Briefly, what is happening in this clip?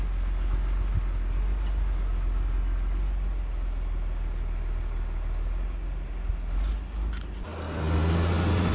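Diesel tractor engines running steadily under load, pulling mounted reversible ploughs through heavy clay soil.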